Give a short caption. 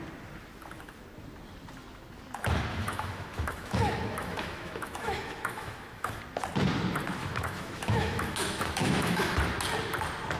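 Table tennis rallies: the ball clicking off the bats and the table in quick alternating strokes, in a large sports hall.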